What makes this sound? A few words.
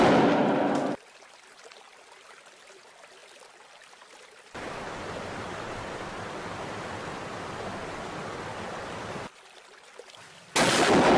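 firecracker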